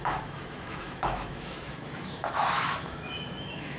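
Chalk on a chalkboard as a word is finished: two sharp taps about a second apart, then a tap and a half-second scrape of chalk about two and a half seconds in, with a faint squeak just after.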